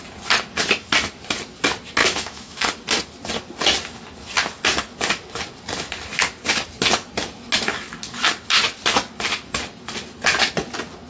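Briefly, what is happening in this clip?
A deck of reading cards being shuffled by hand.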